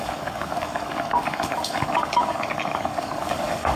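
Chicken stew boiling faintly in thin coconut milk in a pan, as ground cashew paste is poured in and stirred with a wooden spatula. A few light taps of the spatula against the pan can be heard.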